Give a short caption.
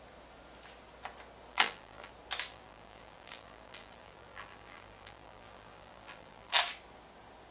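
Irregular sharp clicks and knocks of an air cleaner housing being handled and fitted at the carburettor of a stopped 5 hp Briggs & Stratton engine, a few of them louder, with no engine running.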